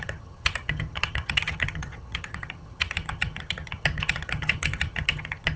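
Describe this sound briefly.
Continuous typing on a custom mechanical keyboard: a steady, dense stream of key clacks with no real pauses.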